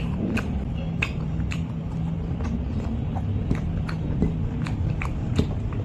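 Close-miked eating sounds: chewing with many short, wet clicks and smacks, along with fingers squishing rice and curry gravy on a plate.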